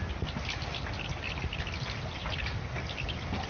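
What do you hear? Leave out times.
Breadfruit frying in hot oil in a wok: a fast, irregular crackle and spitting of the oil.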